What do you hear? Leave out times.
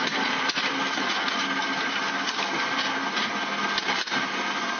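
Doosan mini excavator's diesel engine running steadily under load with a constant whine, as its boom and hydraulics lever the machine upright on a truck bed. Faint scattered clicks and knocks sound over it.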